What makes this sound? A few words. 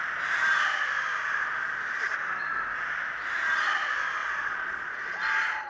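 crow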